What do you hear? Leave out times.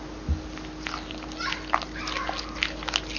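Silicone spatula working beaten egg into creamed butter and powdered sugar in a glass bowl.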